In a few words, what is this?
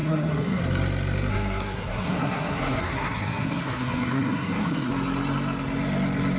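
car engine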